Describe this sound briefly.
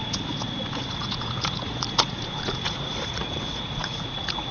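Eating sounds from a bowl of bakso with chicken feet.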